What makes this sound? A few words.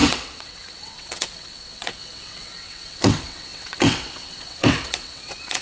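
machete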